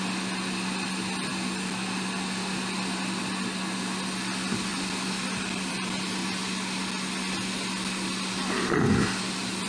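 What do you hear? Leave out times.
Hot-air rework station (Quick 861DW) blowing steadily, a hiss over a low hum, as its nozzle heats a stripped screw so that it can be turned out.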